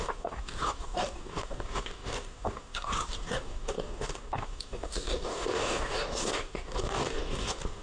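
A frozen ice ball on a stick being bitten and crunched close to the microphone, with many sharp, irregular cracks and chewing crunches.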